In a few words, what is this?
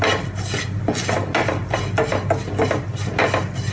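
spatula stirring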